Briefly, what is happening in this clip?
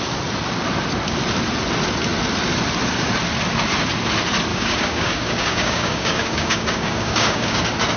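Gleaner combine harvesting corn at close range: the engine and machinery run steadily with a low hum, under a dense crackling rattle of dry stalks being pulled into the corn head.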